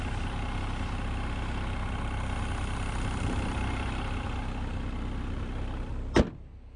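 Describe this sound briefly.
Range Rover Sport's engine idling steadily with the hood open.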